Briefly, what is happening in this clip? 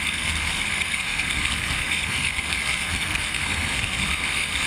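Loud, steady rush of freefall wind buffeting a skydiver's helmet-mounted camera.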